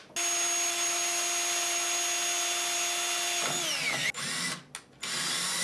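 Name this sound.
cordless drill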